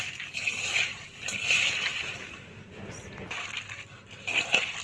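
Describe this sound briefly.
A hand squeezing and kneading oiled chopped onions and spices in a metal bowl.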